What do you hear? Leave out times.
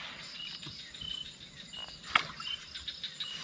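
Night insects chirping.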